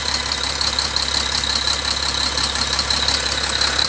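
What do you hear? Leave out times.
SDLG wheel loader's diesel engine idling steadily, heard close up in the engine bay with its fan and drive belts turning.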